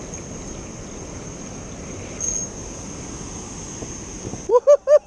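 Steady rush of flowing spillway water and wind on the microphone, with a faint steady high-pitched whine over it. Near the end, a voice makes four short high-pitched calls.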